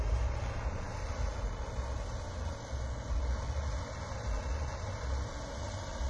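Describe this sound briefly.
Handheld gas blowtorch flame hissing steadily as it chars the surface of a wooden board, with uneven wind rumble on the microphone.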